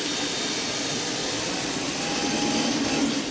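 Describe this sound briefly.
Onboard sound of an electric rear-wheel-drive RC drift car sliding: a whine from the motor and gears over a steady hiss of hard drift tyres on a smooth floor. The whine tones come and go several times as the throttle changes.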